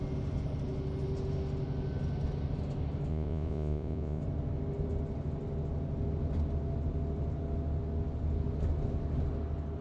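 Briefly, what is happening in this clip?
Bus engine and drivetrain running steadily as the bus travels along the road, heard from inside the passenger saloon.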